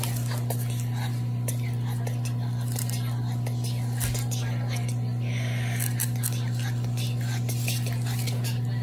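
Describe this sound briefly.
Soft rustling and small ticks of a warm flour tortilla being torn apart by hand, over a steady low hum that runs throughout.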